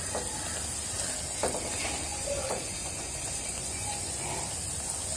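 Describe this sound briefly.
Battered, breadcrumbed jackfruit leaves sizzling steadily in hot oil in a frying pan, being turned to fry on both sides. A few light clicks of a metal slotted spatula against the pan.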